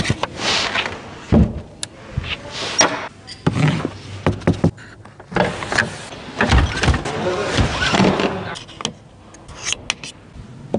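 A run of clicks, knocks and short thuds from hands working the Zeekr 001's trunk fittings: the cargo-floor panel handle lifted near the start, the seatback-release lever worked about halfway through, and the hinged cap of the power outlet flipped open near the end.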